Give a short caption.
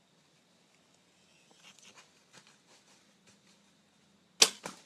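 A bow shot at a deer.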